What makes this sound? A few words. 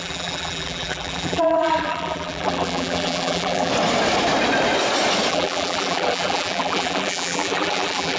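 train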